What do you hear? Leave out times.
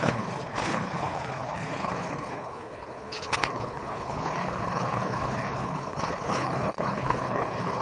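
Massey 20 tractor engine running steadily to drive a homemade log winch.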